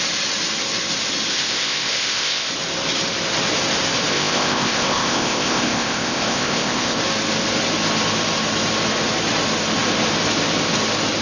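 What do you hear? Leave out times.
Grain cleaning machine (6FW-G13) running on shelled corn: a steady rushing hiss.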